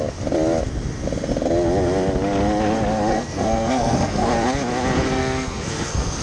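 Motocross dirt bike engine heard close up from on board while riding. The revs climb and drop again several times as the throttle is opened and shut, with short breaks in the engine note where the throttle is chopped.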